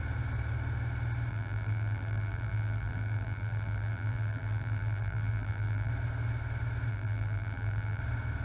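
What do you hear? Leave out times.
Piper J-3 Cub's engine and propeller running steadily in flight, heard from inside the cockpit.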